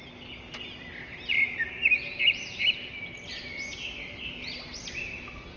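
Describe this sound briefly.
Birds singing and calling.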